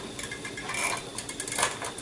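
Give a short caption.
Irregular clicks, taps and light scrapes of metal and plastic as hands and a screwdriver work inside a small desktop computer case, fastening the CPU cooler fan.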